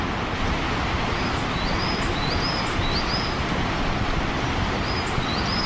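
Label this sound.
bird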